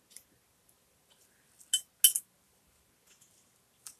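Paintbrush knocked against a glass water jar while being rinsed: a faint tick, then two sharp clinks with a short ring about two seconds in.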